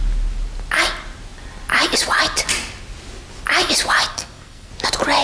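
Soft whispered speech in five short bursts, a second or so apart.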